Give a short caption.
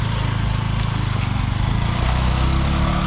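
Honda CT125 motorcycle's single-cylinder engine running as the bike is worked up a slippery mud track.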